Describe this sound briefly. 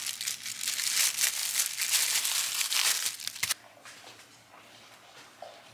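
Dog food being handled in a stainless steel bowl: dry kibble rattling and clinking against the metal, with a plastic bag of soft food rustling as it is squeezed out.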